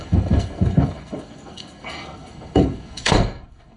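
Heavy footsteps thudding at a quick pace on a floor, then two loud thunks about half a second apart near the end.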